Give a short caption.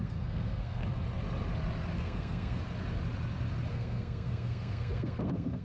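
Motor vehicle engine running steadily as a low rumble.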